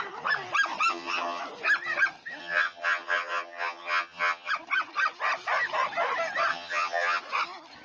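Dogs barking over and over during rough play, the barks jumbled together at first, then coming in a quick, even run of about three a second.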